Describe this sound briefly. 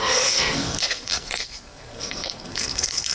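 Scissors cutting along a nylon zipper's fabric tape: an irregular run of small crisp snips and crunches.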